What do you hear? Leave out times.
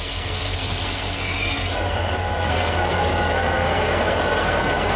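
Diesel locomotive engine running with a low drone.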